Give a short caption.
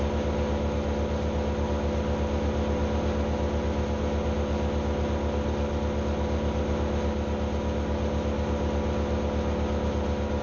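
Two-stroke chainsaw held at high revs while cutting up the felled maple trunk.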